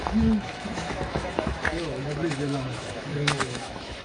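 Untranscribed voices talking, with footsteps and short scuffs on a rocky, stony path.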